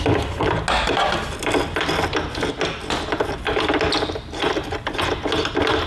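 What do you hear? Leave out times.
Ratchet wrench clicking in long, rapid runs as it backs out bolts.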